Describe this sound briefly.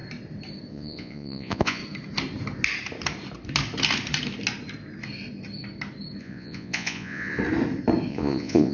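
Hand work on a modular switch plate: a tester screwdriver clicking and scraping on terminal screws, and wires and the plastic plate knocking against a wooden table.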